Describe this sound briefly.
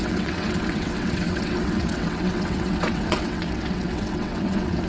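Sliced onion and ginger-garlic paste frying in hot oil in a small pan: a steady sizzle of bubbling oil as the tempering (baghar) for the dal is made.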